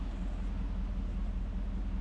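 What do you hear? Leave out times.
2013 GMC Yukon's 6.2-litre V8 idling steadily, heard close to the exhaust tailpipe.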